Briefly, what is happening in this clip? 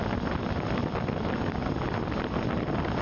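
Blade 350 QX quadcopter's four brushless motors and propellers humming steadily in flight, heard from the GoPro on its own frame. Wind rushes over the microphone at the same time.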